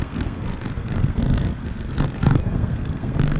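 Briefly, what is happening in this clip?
Wind buffeting the microphone of a moving action camera in uneven gusts, over the steady noise of road traffic on a city street.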